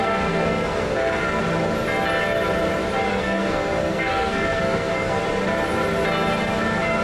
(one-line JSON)
{"title": "Bad Gastein, Österreich - osterglocken & wasserfall", "date": "2015-04-04 20:38:00", "description": "osterglocken & wasserfall, von der villa solitude aus", "latitude": "47.12", "longitude": "13.13", "altitude": "998", "timezone": "Europe/Vienna"}